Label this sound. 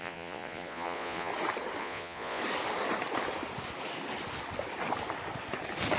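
sea waves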